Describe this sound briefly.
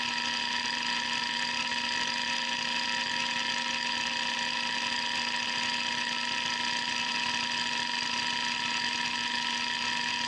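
Hitachi DK522C-10 hard drive running a seek benchmark, its spindle whine steady throughout.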